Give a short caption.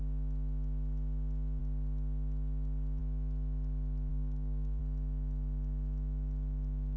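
Steady electrical mains hum from the washing machine, switched on abruptly just before and holding unchanged, with no drum tumbling.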